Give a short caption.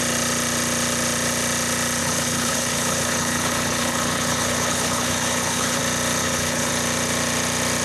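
Air-cooled single-cylinder diesel generator engine running steadily under heavy electrical load, its governor speed being fine-tuned so the output sits at 60 Hz.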